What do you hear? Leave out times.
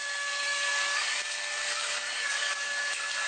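Steady machine whine made of several held tones.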